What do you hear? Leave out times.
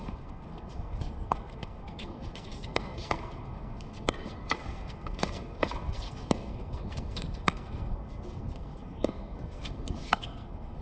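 Pickleball being played: sharp pops of paddles striking the plastic ball and the ball bouncing on the hard court, coming at irregular intervals, over a low rumble of wind on the microphone.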